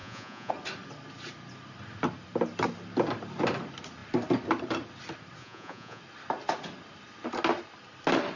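Irregular knocks and clacks of wood being handled and worked by hand, a dozen or so, with the loudest knock about eight seconds in.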